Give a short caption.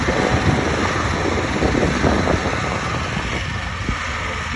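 Bobcat compact track loader's diesel engine running steadily.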